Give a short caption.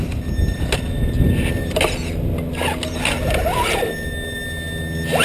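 Axial Wraith RC rock crawler's 27-turn brushed electric motor and gear drivetrain whining in short spurts as it crawls over rock, with clicks and knocks of the tires and chassis on the stone.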